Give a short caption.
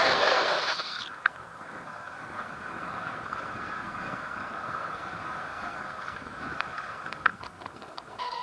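Wind rushing over a paraglider's body-mounted camera microphone in flight.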